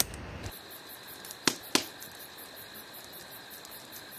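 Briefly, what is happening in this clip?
Campfire crackling, with irregular sharp pops and snaps over a low steady rumble.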